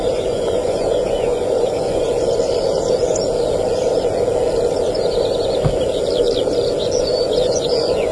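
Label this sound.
birds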